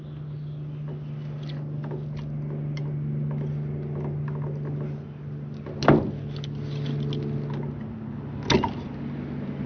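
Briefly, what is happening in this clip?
Hand work stripping the insulation off a thick electrical wire.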